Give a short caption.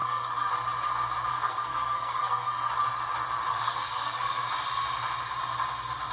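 Atlas Silver ALCO RS-1 model locomotive's SoundTraxx Tsunami 2 sound decoder playing a steady diesel engine sound through the model's small speaker.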